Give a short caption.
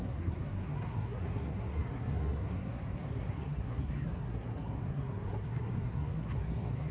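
Road traffic: the steady noise of passing vehicles.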